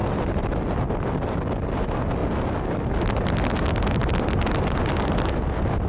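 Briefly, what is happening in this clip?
Strong wind buffeting the microphone over waves washing against rocks, a steady low rush.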